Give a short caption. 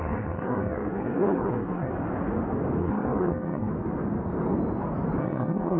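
Jet noise from Black Eagles T-50 jets and their single F404 turbofans during a display pass.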